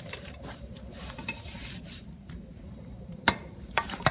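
Rustling of cut lavender being stuffed by hand into a copper still pipe, then a few sharp knocks about three and a half seconds in as a stick is rammed down the pipe to compress it.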